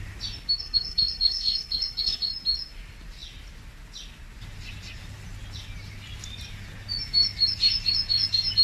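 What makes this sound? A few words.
songbird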